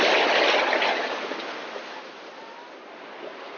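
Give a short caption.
Steady rushing of wind and sea wash.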